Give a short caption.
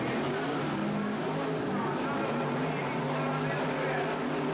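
Several dirt-track modified race cars' engines running around the track, their pitch rising and falling as they throttle up and back off, heard at a distance from the grandstand.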